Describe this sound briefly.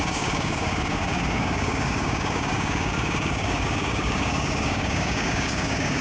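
Heavy construction machinery running: a steady engine drone with a high whine.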